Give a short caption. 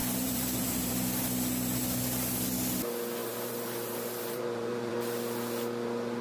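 Compressed-air paint spray gun hissing steadily, over a steady low machinery hum.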